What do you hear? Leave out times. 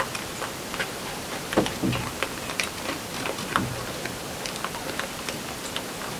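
Wild hogs rooting and feeding on scattered corn on gravelly ground: faint, irregular clicks and crunches.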